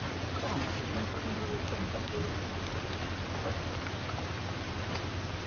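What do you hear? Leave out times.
Steady rain falling, with many individual drops ticking sharply.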